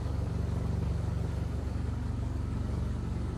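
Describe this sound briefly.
A launch boat's engine idling with a steady low hum.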